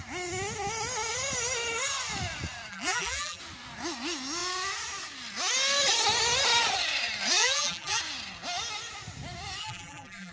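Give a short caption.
Reds R5T nitro engine in a Losi 8ight-T 3.0 truggy, revving up and dropping back over and over, its pitch climbing and falling with each burst of throttle. Tuned a little rich but pulling smoothly.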